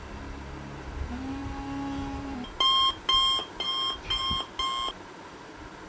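Wake-up alarm beeping five times, about two beeps a second, then stopping. Before the beeps there is a low hum.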